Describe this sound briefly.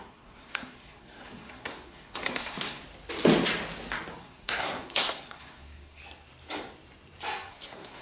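Footsteps crunching irregularly over rubble and debris, with scattered crackling strokes.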